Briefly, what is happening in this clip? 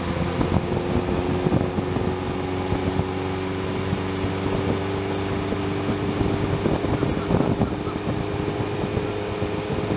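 Motorcycle engine running at road speed under the rush of riding noise, its note drifting slowly up and down with the throttle.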